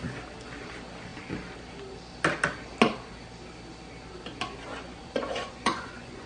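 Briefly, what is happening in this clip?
Fork clinking and scraping against a dinner plate while eating: about ten sharp, separate clicks.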